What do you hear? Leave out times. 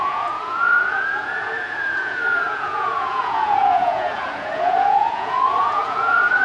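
A siren wailing slowly.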